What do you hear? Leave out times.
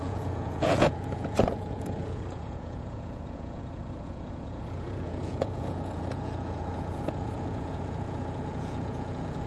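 Detroit Diesel Series 60 diesel engine of a 2002 MCI D4000 coach heard from the back seats, running steadily.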